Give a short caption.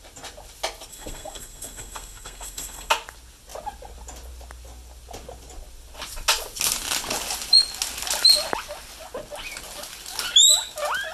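Guinea pigs wheeking: loud, short, high-pitched squeals that rise in pitch.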